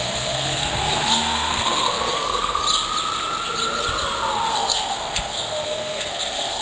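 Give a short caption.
A siren wailing.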